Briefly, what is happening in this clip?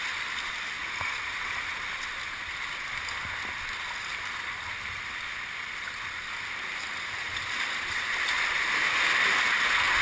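Sea water rushing and washing around a kayak.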